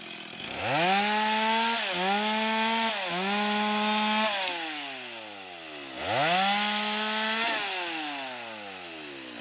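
Stihl MS 250 two-stroke chainsaw revved to full throttle and cutting into a felled sengon (albizia) log, dipping twice briefly under load before winding back down to idle. It revs up again about five and a half seconds in, drops back, and revs once more near the end.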